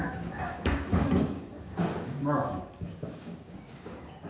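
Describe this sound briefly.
Three-and-a-half-week-old puppies whimpering and yelping in short high cries, several times.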